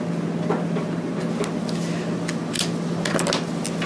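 Felt-tip marker writing on paper in faint strokes, then a sharp click about three seconds in followed by a few lighter clicks as the hand comes away from the page, over a steady low hum.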